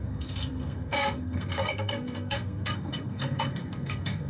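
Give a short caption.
Steel parts of a homemade tap wrench clinking, clicking and scraping against a steel table as they are picked up and fitted together, in irregular light knocks.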